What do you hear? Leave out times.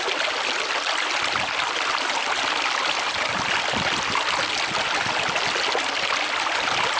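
Water of a stream rushing and babbling steadily, with a fine crackle over an even roar.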